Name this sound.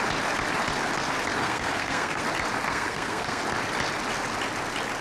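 crowd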